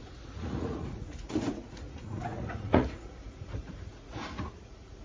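A few sharp clicks and knocks of things being handled on a kitchen counter, the loudest two about a second apart, then a duller knock.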